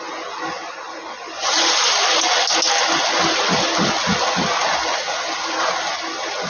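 Dal vada batter dropped into hot oil in a kadhai about one and a half seconds in: the faint frying hiss suddenly jumps to a loud sizzle with a few sharp crackles, then slowly dies down as the fritters keep frying.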